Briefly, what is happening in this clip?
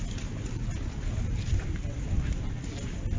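Indistinct voices of people nearby and scattered footsteps on pavement, over a steady low rumble of outdoor background noise.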